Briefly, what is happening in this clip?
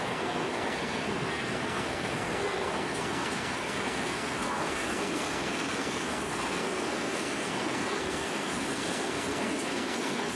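Freight train of covered hopper cars rolling past close by: steel wheels running on the rails, loud and steady throughout.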